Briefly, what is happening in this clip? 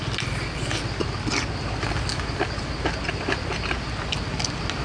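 A man eating with his fingers and mouth: irregular wet smacks and small clicks as he chews cooked snake meat and pulls it off the bones.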